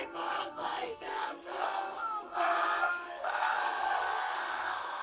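A crowd of people yelling and shouting together in loud surges, with some long held yells, cutting off abruptly at the end.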